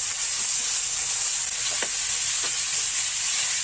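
Shredded chicken sizzling in hot oil in a frying pan while a slotted spatula stirs it: a steady frying hiss with a few light scrapes of the spatula.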